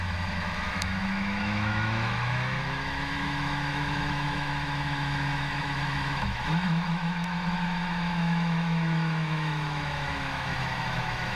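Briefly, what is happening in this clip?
BMW S1000RR's inline-four engine, heard from a camera mounted on the bike, pulling hard. Its pitch rises and falls repeatedly as it accelerates and slows, with a few sharp gear changes.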